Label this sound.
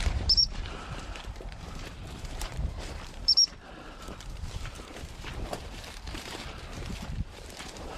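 dog whistle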